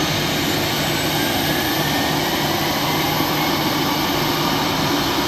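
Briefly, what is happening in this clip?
Boeing 737 MAX 8's CFM LEAP-1B turbofan starting.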